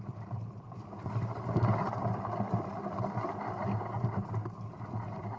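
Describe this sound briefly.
Mountain bike descending a rough dirt trail: a steady rumble with many small knocks and rattles as the bike bumps over the ground, and wind on the microphone.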